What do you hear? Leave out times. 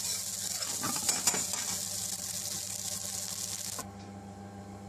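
Chicken tikka biryani sizzling in a hot pan while a metal spatula stirs and tosses it, with frequent scraping clicks of the spatula on the pan.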